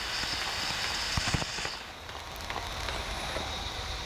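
Stage spark fountain hissing steadily, with a couple of sharp crackles, then cutting off about two seconds in as the sparks die; a low rumble of the venue continues underneath.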